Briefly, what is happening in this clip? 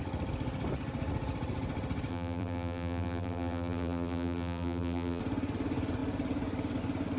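1968 Cub Cadet 125 garden tractor's single-cylinder Kohler engine running steadily as the tractor is driven along.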